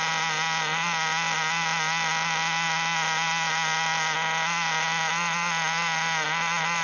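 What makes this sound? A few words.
nitro RC engine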